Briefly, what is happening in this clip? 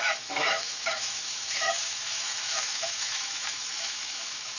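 Minced shallots sizzling in butter in a cast-iron skillet as they caramelize.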